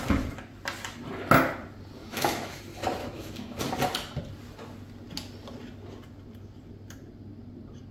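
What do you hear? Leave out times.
Small hard objects and tools being handled and set down on a work table: irregular light clicks and knocks.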